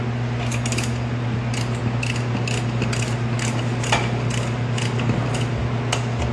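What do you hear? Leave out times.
Hand socket ratchet clicking in short runs as bolts are turned into the main bearing housing on a John Deere 720 two-cylinder diesel block.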